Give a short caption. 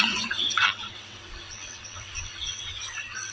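Irregular splashing and sloshing of river water around a person wading.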